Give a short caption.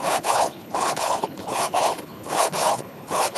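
Chef's knife slicing and dicing tomato on a wooden cutting board.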